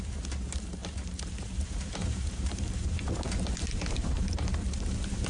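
Fire burning: a low rumble with many sharp crackles and pops, growing louder over the seconds.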